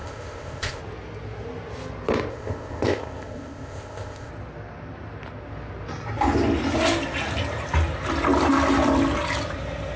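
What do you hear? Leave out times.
AquaSource Henshaw toilet flushing.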